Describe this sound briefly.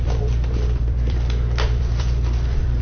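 Trading-card packs being opened and the cards handled: scattered crinkles of foil wrappers and light clicks of cards, over a steady low hum.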